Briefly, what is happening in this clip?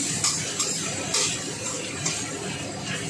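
A metal spatula scraping and clanking against a stainless steel wok as julienned vegetables are stir-fried, with irregular sharp clanks over a steady sizzle.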